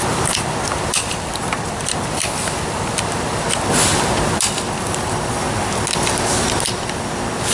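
5.56 cartridges being pressed one at a time into an AR-15's fixed magazine through the opened receiver, each round giving a sharp click as it snaps in under the feed lips; the clicks come irregularly, a dozen or more, over a steady outdoor background hiss.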